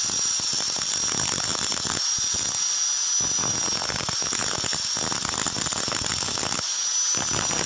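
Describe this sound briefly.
Angle grinder motor running with a steady high whine that wavers slightly in pitch. Its disc bites into a leaf-spring steel cleaver blade in repeated short passes, each a grinding rasp, with brief gaps between them.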